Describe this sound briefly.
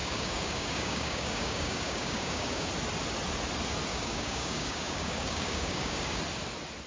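Waterfall pouring into a plunge pool.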